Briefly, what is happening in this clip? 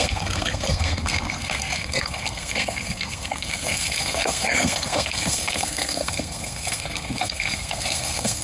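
Stray dog and puppies eating dry kibble from plastic bowls: a steady stream of small crunches and clicks of chewing.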